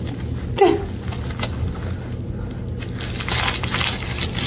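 Plastic packaging of a diamond painting kit crinkling and rustling as it is handled and opened, growing busier about three seconds in. About a second in, one short vocal sound that falls in pitch, the loudest moment.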